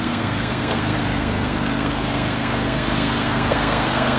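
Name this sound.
sizzling batter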